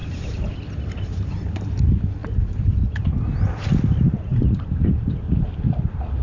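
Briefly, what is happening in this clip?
Low, uneven rumble of wind and small waves lapping against a small fishing boat, with scattered light clicks and taps.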